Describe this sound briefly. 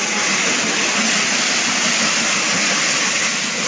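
GWR Castle-class 4-6-0 steam locomotive 'Earl of Mount Edgcumbe' hauling coaches: a steady rush of steam and running noise that grows louder as it approaches and runs past.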